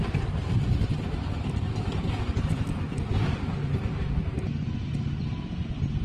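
Rabbits chewing fresh leafy stems: a few faint crisp crunches over a steady low outdoor rumble.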